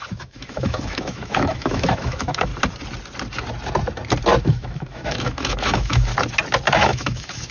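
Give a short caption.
Cables being fed and pulled through the plastic dashboard and glovebox cavity: irregular rustling, scraping and light clicks of wire and hands against plastic trim.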